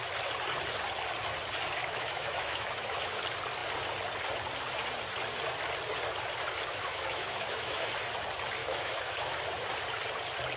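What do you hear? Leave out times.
Steady running-water sound, the masking background of a subliminal audio program.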